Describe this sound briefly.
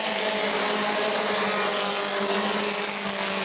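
A pack of Bomber-class stock cars racing on an asphalt oval. Their engines rev hard and sweep past several times, rising and falling in pitch.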